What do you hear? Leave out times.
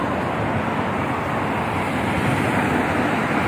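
Steady city traffic noise from cars on a wide multi-lane road: an even rushing sound with no distinct engine notes.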